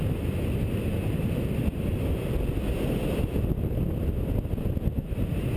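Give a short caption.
Steady wind rush over the microphone of a paraglider in flight.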